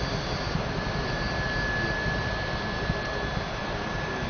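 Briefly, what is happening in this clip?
Distant steady low rumble of Space Shuttle Endeavour's rocket motors climbing to orbit, heard from miles away, with a faint steady high whine over it.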